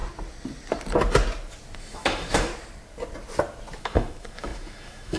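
Trading-card boxes being handled and set down on a table: a scatter of light knocks, taps and scrapes of packaging.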